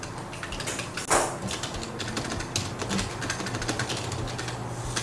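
Computer keyboard being typed on, irregular key clicks with one louder click about one and a half seconds in, over a low steady hum.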